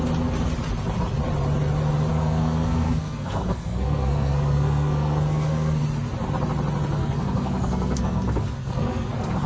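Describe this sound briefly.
Dump truck's diesel engine pulling under load.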